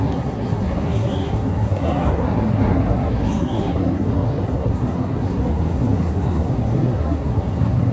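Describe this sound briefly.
Outdoor ambience: a steady low rumble, with small birds chirping in many quick, short, high calls.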